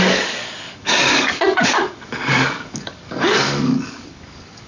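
A person laughing breathily: four or so huffing exhalations with short voiced bits. Two sharp clicks come about halfway through.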